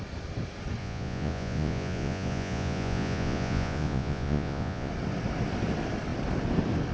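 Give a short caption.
Motorcycle riding with its engine pulling steadily.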